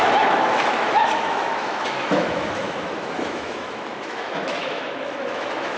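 Ice hockey play in a rink: skates scraping on the ice under a steady arena din, with short shouts in the first second or so and a sharp knock about two seconds in.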